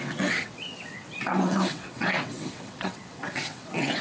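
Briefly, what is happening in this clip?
Two dogs play-fighting, growling in short rough bursts, about six of them.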